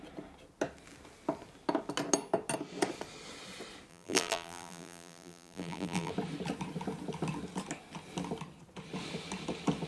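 Metal clinks and knocks of an open-end spanner working on a router table's collet nut, then from about six seconds in a steady run of small clicks as the router lift's height-adjustment crank is turned to set the bit height.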